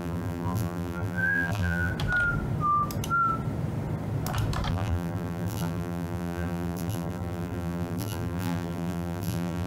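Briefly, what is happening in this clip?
A person whistling a short tune softly, in three brief phrases, with scattered faint mouse clicks.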